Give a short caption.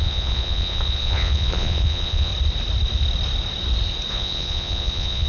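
Crickets singing in a steady, high-pitched drone, faint, with a low uneven rumble underneath.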